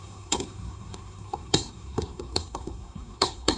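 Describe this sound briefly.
Soda water fizzing in a tall glass over blended date pulp.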